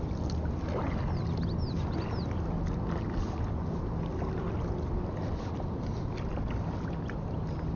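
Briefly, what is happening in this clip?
Kayak being paddled: water swishing and splashing around the paddle and hull, over a steady low hum.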